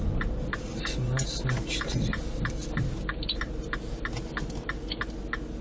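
A car's turn-signal indicator ticking steadily inside the cabin, about four ticks a second, over a low engine hum.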